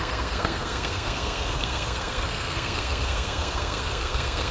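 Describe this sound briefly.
Steady rushing splash of a pond aerator fountain, with wind buffeting the microphone in a low, unsteady rumble.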